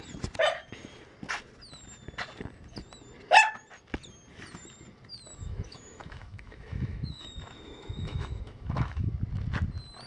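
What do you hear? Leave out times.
A dog barking in short, sharp single barks with irregular gaps between them: a dog shut in and barking to be let out.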